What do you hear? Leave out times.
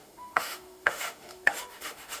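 Chef's knife chopping green onions on a wooden cutting board.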